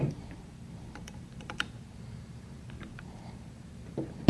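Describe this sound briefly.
Light clicks and knocks of an FX Impact air rifle and a wrench being handled on a tabletop while a pressure gauge is worked loose.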